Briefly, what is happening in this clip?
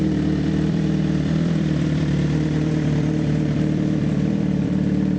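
Suzuki GSX-R1000 K8's inline-four engine idling steadily, with no revving.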